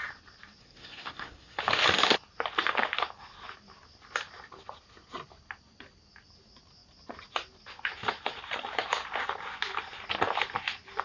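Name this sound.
paper wrapping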